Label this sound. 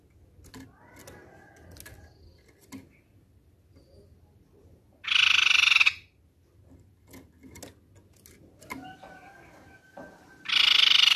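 babbler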